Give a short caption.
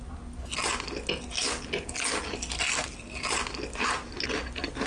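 Close-miked crunching and chewing of crispy fried chicken, the crackling bites coming in bursts, with light clinks of metal chopsticks against the steel dipping bowl.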